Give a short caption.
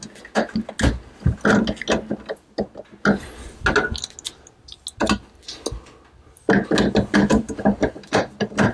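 Hard plastic clicks, knocks and scraping as a refrigerator water filter cartridge is pressed and worked into its filter housing until it seats, in irregular clusters with a couple of short pauses.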